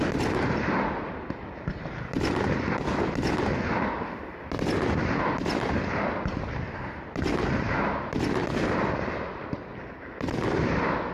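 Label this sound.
fireworks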